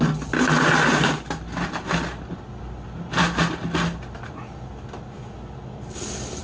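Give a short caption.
Handling noise from plastic fishbowl kit parts and airline tubing: about half a dozen short bursts of rustling and scraping.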